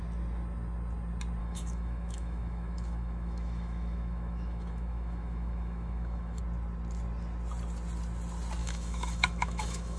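A steady low hum, with a few faint clicks early on and a quick run of small sharp clicks near the end.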